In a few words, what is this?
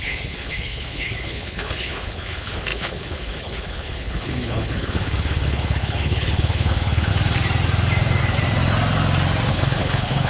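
vehicle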